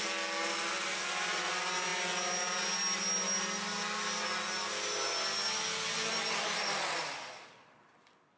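Homebuilt quadcopter's four motors and propellers buzzing as it hovers: a steady blend of several tones whose pitch drifts slightly as the motors adjust. The sound grows a little louder just before it fades away near the end.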